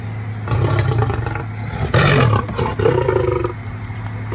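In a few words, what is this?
lion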